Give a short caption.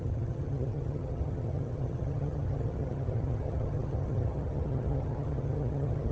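Steady low outdoor rumble.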